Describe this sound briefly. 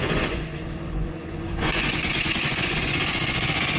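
Pavement breaker hammering road surface in rapid, continuous strokes.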